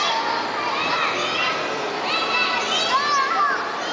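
Young children playing and calling out, high-pitched voices rising and falling over a steady hubbub of other voices.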